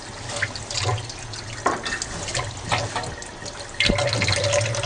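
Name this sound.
water tap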